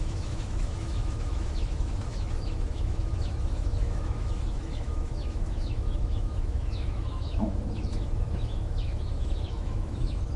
A breezy day in rural South Yorkshire. Blackbird singing on the top of a hedge but recorded this from inside our garage, hoping to be out of the wind. A passing car didn't help before the bird flew away. Sparrows in the background.